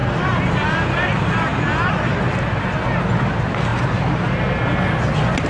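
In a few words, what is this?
catcher's mitt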